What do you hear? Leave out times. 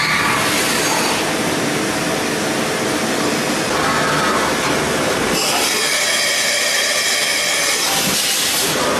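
Mazak VTC 20 BM Plus CNC vertical machining centre running, its spindle head traversing along the axes.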